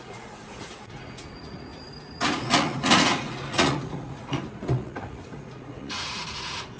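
A countertop Morphy Richards oven-toaster-grill is loaded and shut: a run of metal clatter and knocks from about two and a half seconds in ends in a heavy thump near five seconds. A short rasping noise follows near the end.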